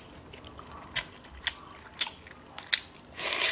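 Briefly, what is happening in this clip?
Close-up eating sounds of a man biting and chewing a soft braised leg of meat in chili oil: wet chewing and lip smacking with scattered small clicks.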